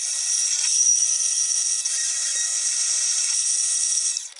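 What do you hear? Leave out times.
Harbor Freight mini lathe running with a steady whine while a tool bit turns down a bolt; the owner takes the lathe to be on its last leg.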